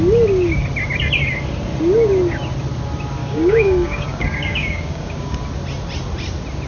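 Black-chinned fruit dove call: three faint, low hoots, each rising then falling in pitch, about two seconds apart. Small birds chirp and twitter higher up.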